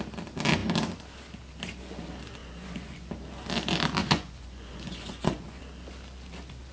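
Tape being peeled off a painted board in several short ripping pulls, with rustling of the loose tape and a sharp click about five seconds in.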